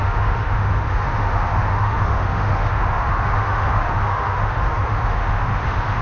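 Steady wind rumble on the microphone of a moving bicycle, over a continuous hiss of highway traffic.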